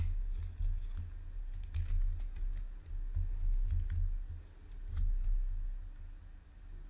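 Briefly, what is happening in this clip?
Plastic Lego bricks clicking as they are handled and pressed together: scattered sharp clicks at uneven intervals, with dull low bumps of handling.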